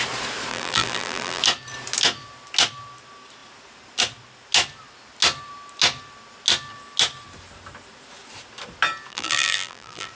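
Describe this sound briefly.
Rustling and scraping with many small clicks.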